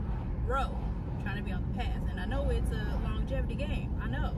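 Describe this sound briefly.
Steady low road and engine noise inside a moving car's cabin.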